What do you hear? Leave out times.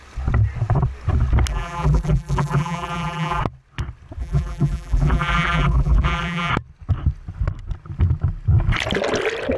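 Wind buffeting an action camera's microphone, with water splashing along a boat's side.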